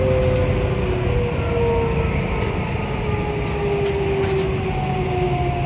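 Hitachi IGBT-VVVF inverter and traction motors of a Seibu 20000 series electric train, heard inside the motor car: several thin whining tones fall slowly in pitch as the train slows under braking, over a steady rumble of wheels on rail.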